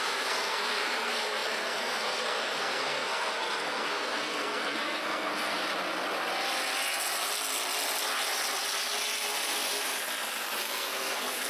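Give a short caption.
A pack of stock race cars running at speed, several engines at once, their notes rising and falling as the cars pass and work through the turns.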